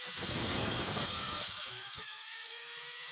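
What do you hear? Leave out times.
Angle grinder with a cutting disc sawing through wood: the motor whine sags and recovers as the disc bites, with a louder rasp during each of two cuts.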